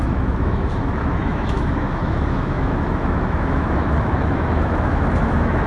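Steady hum and hiss of an R62A subway train standing at the platform with its doors open, its equipment idling, with a few faint ticks.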